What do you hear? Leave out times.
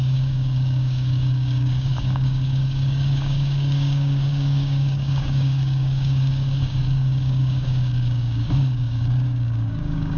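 Motorcycle engine running steadily at road speed, with wind and road noise over the microphone.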